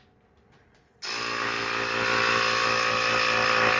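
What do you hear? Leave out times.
Ryobi P737D 18-volt cordless inflator's small compressor running as it pumps a thermal expansion tank's air side up to 70 PSI, to match the house water pressure.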